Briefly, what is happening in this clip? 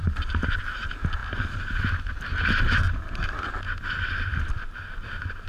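Snowboard sliding and scraping over firm groomed snow, a continuous hiss with small knocks from the board over the ridges, and wind buffeting the action camera's microphone as a low rumble.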